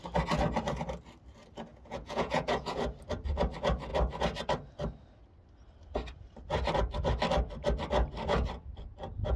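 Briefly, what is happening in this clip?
Hand scraper with a wooden handle scraping and chiselling flaking rust and paint off a car's steel door panel in quick rasping strokes, in three spells with short pauses between them.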